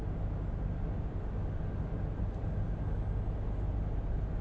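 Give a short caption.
Scania R520 truck driving.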